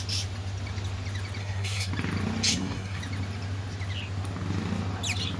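Budgerigars giving short, scattered chirps, with a sharper one about two and a half seconds in, over a steady low hum.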